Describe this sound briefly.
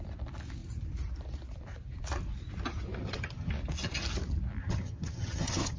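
Digging with a steel garden fork in soil around a dahlia clump: scattered crunches and rustles of earth, roots and dry leaves.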